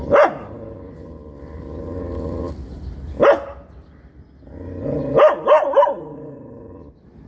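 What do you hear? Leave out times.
Pet dog barking at grey langur monkeys in repeated bursts of several sharp barks, with long, drawn-out growls between the bursts: a guard dog's alarm at monkeys close to the house.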